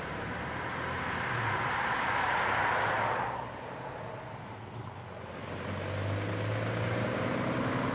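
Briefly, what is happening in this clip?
Heavy diesel articulated trucks driving past one after another, engine and tyre noise swelling and fading with each pass.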